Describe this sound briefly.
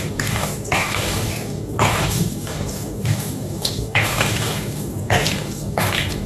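Thick carrot cake batter being stirred and folded by hand with a spatula in a bowl.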